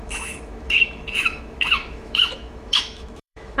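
A baby making short, high-pitched squeaks, about two a second, over a faint steady hum. They break off at a brief dropout near the end.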